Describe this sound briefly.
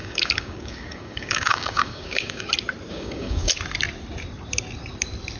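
Eggs being cracked open one after another by hand: several sharp cracks of shell, with crunching and crackling as the shells are pulled apart.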